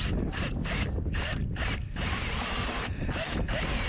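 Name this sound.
ratchet screwdriver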